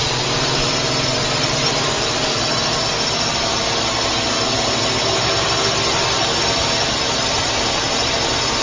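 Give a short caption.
A steady high-pitched mechanical whine over an even hiss, unchanging in level and pitch.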